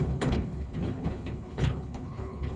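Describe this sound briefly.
Engine of a small ride vehicle running with a steady low hum while it is driven.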